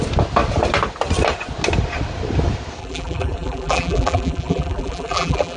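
Scattered light clicks and taps of handling as a plastic analog multimeter is moved and set down on the bench, most of them in the first two seconds and a few more later, over a low steady hum.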